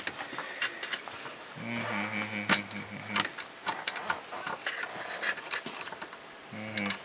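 Scattered small clicks and taps of a screwdriver and hands working at the battery terminals and metal chassis of an opened UPS. A short low steady hum comes in about one and a half seconds in, and again briefly near the end.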